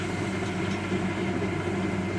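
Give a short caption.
Crawler bulldozer's diesel engine running steadily while it works soil with its blade, growing gradually louder.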